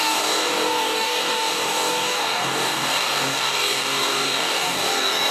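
Milwaukee M18 Hackzall cordless one-handed reciprocating saw running at a steady speed, its blade cutting into a screw driven into a wooden board. The motor holds one even pitch without bogging down.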